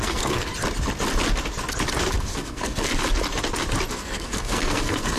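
Dirt bike bumping down stone steps: irregular clattering knocks from the suspension, chain and chassis as the wheels drop off each step, several a second, over the engine's low steady running.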